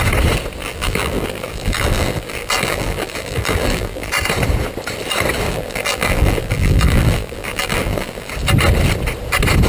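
Alpine touring skis scraping and hissing over hard-packed snow through a series of downhill turns, the noise swelling with each turn, with wind buffeting the microphone and frequent sharp clicks.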